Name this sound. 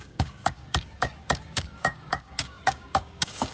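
knife chopping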